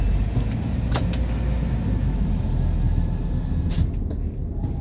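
Low in-cabin rumble of a 2022 Toyota Avanza 1.3 CVT on the move, engine and tyre noise, with a sharp click about a second in and another near four seconds.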